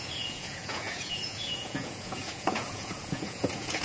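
Sporadic light knocks and clicks, one sharper knock right at the start and a few more near the end, with a few faint high chirps in the first second or so.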